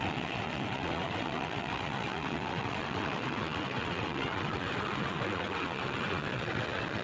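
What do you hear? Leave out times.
Lake floodwater pouring over a stepped overflow weir and rushing down the channel below: a steady, unbroken rush of white water.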